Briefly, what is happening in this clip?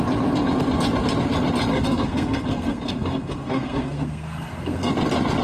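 Cat D6N LGP crawler dozer's diesel engine running hard with rattling and knocking from the machine.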